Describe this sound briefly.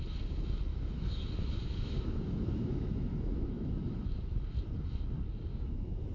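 Airflow of paraglider flight rushing over the camera microphone: heavy, steady wind noise with a low rumble.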